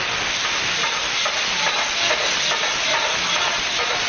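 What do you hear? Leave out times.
Small and large brass hand cymbals clashed rapidly and continuously in a devotional bhajan, blending into a steady, dense metallic hiss, with voices faint beneath it.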